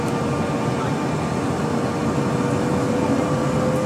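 Bombardier CRJ-1000's rear-mounted General Electric CF34 turbofans at takeoff thrust, heard from inside the cabin: a loud steady rush with a whine that slowly rises in pitch as the jet accelerates on its takeoff roll.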